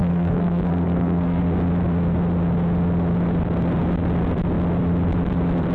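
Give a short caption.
Onboard sound of a radio-controlled model airplane in flight: the motor and propeller drone loudly and steadily under heavy wind rush on the microphone.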